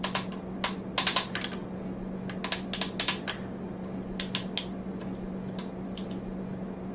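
Bench chisel driven with a wooden mallet to chop waste out from between dovetail pins: a string of irregular sharp taps, some in quick clusters.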